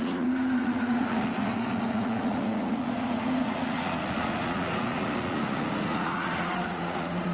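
A pack of racing touring cars passing through a corner, several engines running hard at once with their pitch rising and falling as the drivers lift and accelerate.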